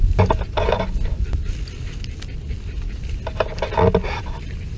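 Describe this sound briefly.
Low wind and movement rumble on an action camera's microphone as it moves through tall grass.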